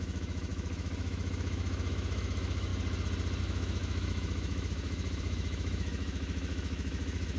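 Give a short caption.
2004 Polaris Sportsman 500 ATV's single-cylinder four-stroke engine, bored out to 600, cold-started on full choke.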